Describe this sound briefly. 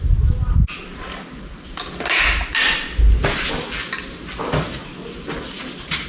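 Clicks and clacks of a TF87 magnum spring-piston air rifle being handled and readied to shoot.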